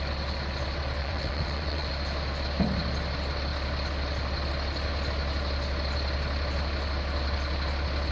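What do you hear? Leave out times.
Caterpillar 3126 7.2-litre inline-six turbo diesel of a dump truck idling steadily.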